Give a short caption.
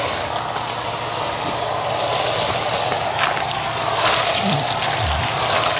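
Fingers scrubbing a thick shampoo lather through wet hair, a fast, wet squelching and crackling of foam.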